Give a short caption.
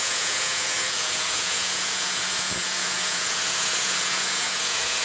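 Handheld angle grinder running continuously while grinding a workpiece: a steady motor whine over a loud hiss, wavering slightly in pitch.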